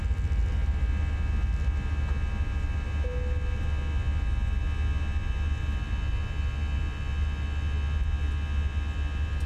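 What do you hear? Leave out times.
Airbus A320 jet engines at takeoff thrust, heard from the cabin beside the wing: a loud, steady low rumble under a stack of steady whining tones as the airliner leaves the runway and climbs.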